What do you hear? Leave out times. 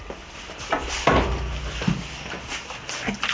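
A part-filled plastic drink bottle being flipped and landing on a glass tabletop.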